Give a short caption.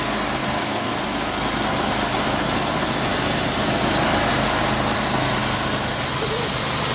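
Timberking B-20 portable bandsaw mill sawing a walnut log: the mill's engine running under load with the steady hiss of the band blade cutting.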